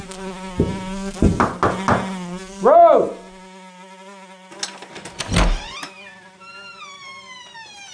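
A steady insect-like buzz, like a large wasp or fly, with several sharp knocks and a loud rising-then-falling squeal about two and a half seconds in. Near the end a long falling creak comes as the door swings open.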